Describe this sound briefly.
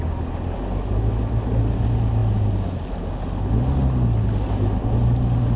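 Bass boat's outboard motor running at low speed.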